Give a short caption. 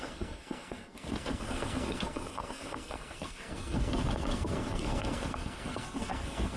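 Mountain bike rattling and clattering down a rocky trail.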